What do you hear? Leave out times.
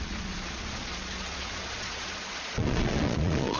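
Heavy rain hissing steadily over a low droning tone.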